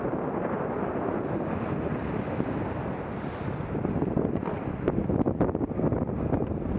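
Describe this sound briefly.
Wind buffeting the microphone over the rush of water along a small motorboat's hull under way.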